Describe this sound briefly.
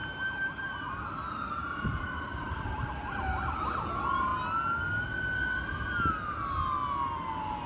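Emergency vehicle sirens wailing, more than one at once and out of step.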